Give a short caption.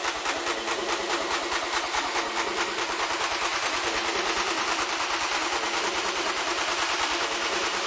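Techno track played in a DJ mix: a fast, steady beat of kick drum and hi-hats.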